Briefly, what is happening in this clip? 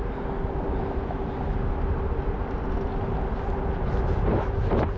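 Scooter in motion: a steady whine holds one pitch over low rumbling ride noise.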